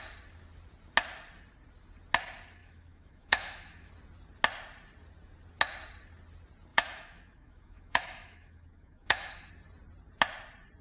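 Slow, even ticks: twelve strokes a little over a second apart, each a sharp click with a short ringing tail. The last one is cut off.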